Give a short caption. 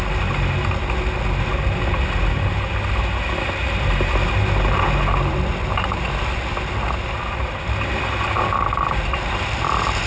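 Wind noise from the airflow over a hang glider's on-board camera microphone in flight: a low rumble that swells and eases.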